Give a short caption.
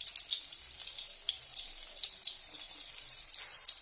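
Hot oil sizzling and crackling steadily around stuffed brinjals frying in a kadhai.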